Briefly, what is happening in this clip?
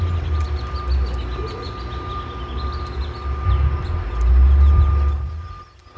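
Outdoor ambience: an irregular low rumble of wind buffeting the phone microphone.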